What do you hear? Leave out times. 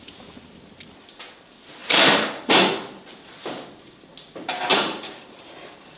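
Metal clanks and knocks from an iron oven door and a baking pan being handled at a brick wood-fired oven.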